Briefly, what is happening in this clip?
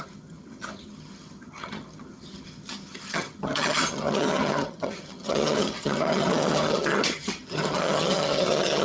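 Steel mower deck of a Toro TimeCutter zero-turn being slid out from under the mower across a concrete floor. A few knocks and clunks come first.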